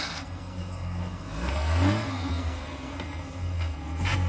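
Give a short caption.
Engine of a tube-frame off-road buggy working at low revs over rough dirt.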